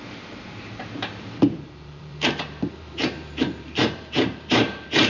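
Ratchet worked in quick strokes on a bolt of the fuel-tank strap bracket: a rasping run of clicks about two and a half times a second, following a single knock, as the bolt is loosened.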